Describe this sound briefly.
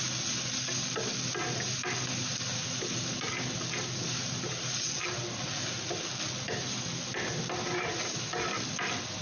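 Sliced onions sizzling as they fry in oil in an unglazed clay pot, stirred with a steel spoon that clicks and scrapes against the pot now and then.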